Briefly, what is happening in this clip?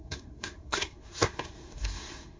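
A tarot deck being shuffled and handled by hand: a string of irregular flicks and snaps of the cards.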